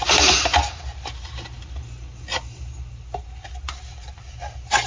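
Plastic model-kit saucer halves being handled and pressed together for a test fit: a short burst of rubbing and scraping in the first second, then faint scattered clicks and taps of plastic on plastic.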